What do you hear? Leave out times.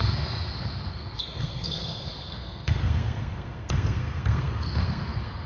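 Basketball dribbled on a hardwood gym floor.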